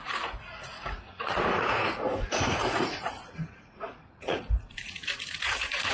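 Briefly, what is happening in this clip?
Packs of 2017 Donruss Optic baseball cards being pulled from their cardboard box and handled: foil wrappers crinkling in bursts of rustling, with sharper crackles of the wrapper being torn open later on.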